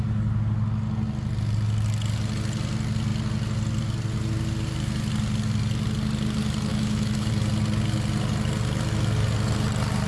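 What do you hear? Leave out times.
Riding lawn mower engine running steadily while mowing.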